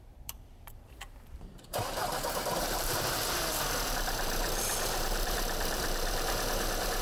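A 2018 Porsche Macan's 2.0-litre turbocharged four-cylinder petrol engine starts about one and a half seconds in, after a few faint clicks, and then idles with a rough, unusual shake. Cylinders 3 and 4 are still misfiring even with new ignition coils fitted.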